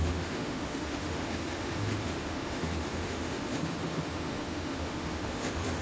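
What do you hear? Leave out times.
Soft graphite pencil shading on paper.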